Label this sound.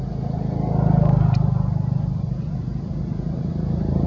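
motor vehicle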